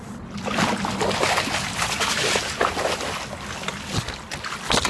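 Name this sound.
fish splashing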